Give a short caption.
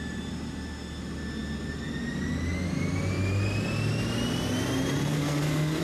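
Turbocharged Honda City i-VTEC engine running under load on a chassis dyno.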